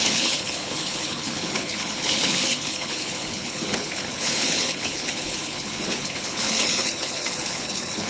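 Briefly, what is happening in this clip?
Large copier or production printer running, its paper-transport rollers and drive making a steady mechanical whir with a faint hum.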